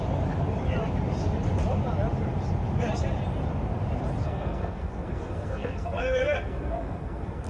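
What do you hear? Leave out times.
Outdoor ambience at a floodlit football pitch: a steady low rumble, with distant players' shouts and talk.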